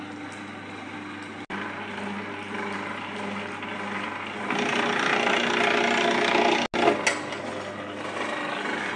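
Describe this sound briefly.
Enerpat CWS40G cable stripping machine running, its 750 W single-phase motor and gear reducer humming steadily as insulated wire is fed through its blades.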